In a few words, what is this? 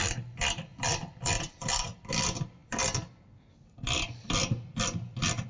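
ratchet wrench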